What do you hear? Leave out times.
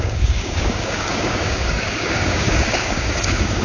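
Surf washing on the beach, with wind gusting on the microphone as a low, uneven rumble.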